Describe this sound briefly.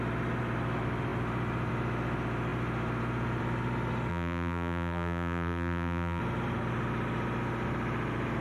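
A small boat's engine running steadily, heard from on board with water noise underneath.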